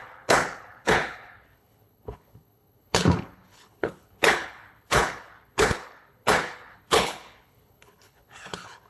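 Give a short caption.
Kitchen knife chopping down again and again on a RAM stick against a tabletop, each blow a sharp knock.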